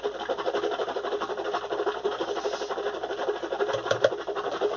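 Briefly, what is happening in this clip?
Mouthwash being swished around the mouth.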